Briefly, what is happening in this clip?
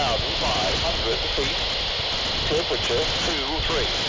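Brisbane ATIS broadcast on 125.5 MHz coming through a handheld scanner's small speaker: a voice reading the airport information, its words indistinct under loud, steady static hiss.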